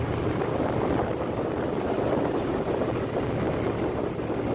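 Wind buffeting the microphone over the steady running of a Triumph Bonneville T120's parallel-twin engine as the motorcycle cruises along.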